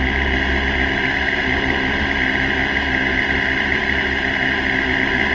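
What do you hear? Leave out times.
Formula 3 single-seater's engine idling steadily at about 2,000 rpm while the car stands still, heard through the car's onboard camera with a constant hiss.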